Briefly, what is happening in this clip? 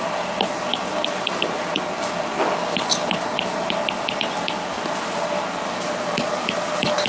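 A stylus tapping and clicking on a tablet's glass screen during handwriting.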